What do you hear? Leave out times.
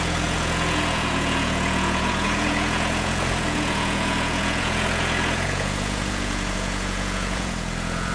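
Tractor engine running steadily while a front-end loader tractor works.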